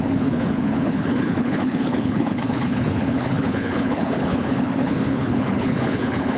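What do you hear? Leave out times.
Double-stack intermodal freight train's well cars rolling past: a steady, loud rumble and clatter of steel wheels on the rails.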